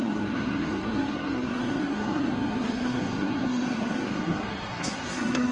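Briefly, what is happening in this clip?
A machine running steadily with a constant hum.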